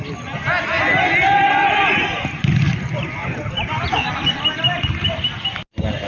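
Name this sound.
crowd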